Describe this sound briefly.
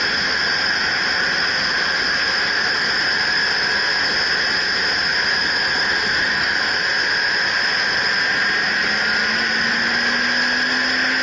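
Loud, steady wind rush over a helmet-mounted action camera on a motorcycle at road speed, with the engine note underneath.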